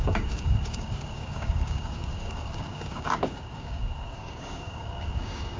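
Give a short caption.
Spin-on oil filter being worked loose by a gloved hand on an ATV engine.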